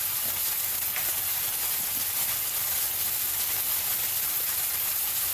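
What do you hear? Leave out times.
Pork loin steaks sizzling and bubbling in their sauce in a frying pan: a steady hiss with an occasional sharp pop.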